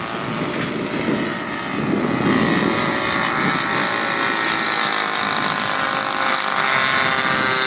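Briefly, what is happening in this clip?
Engines and propellers of several scale WW1 model aircraft droning in flight, the pitch of each rising and falling as the planes pass.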